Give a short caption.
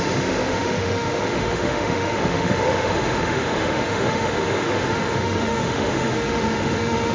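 Steady interior noise of a Long Island Rail Road M7 electric railcar heard inside its small restroom: an even rush with a steady hum at two pitches.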